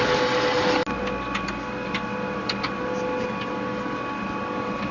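Metal lathe running with a drill fed from the tailstock for about the first second, then cut off abruptly. A quieter steady hum follows, with scattered light metallic clicks as a threaded rod is spun by hand into a tapped steel cap.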